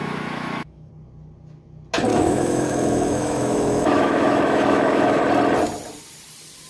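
Twin-cylinder air compressor pump running rough, a loud rhythmic mechanical clatter that cuts in and out abruptly, followed by a steady hiss near the end. The owner puts the rough running down to a control left pulled out instead of pushed in.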